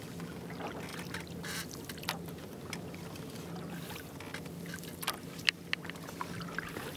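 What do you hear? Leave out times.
Double-bladed kayak paddle strokes in calm water: blades dipping and dripping, with frequent small clicks and knocks, over a steady low hum.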